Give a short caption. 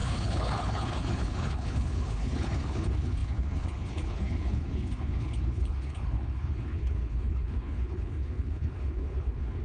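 Airbus A320 jet engines at takeoff thrust.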